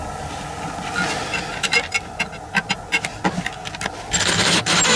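Light clicks as a cut piece of hacksaw blade and a washer are positioned on a wooden board, then a louder rasping near the end as a screw is driven through the blade into the wood with a screwdriver.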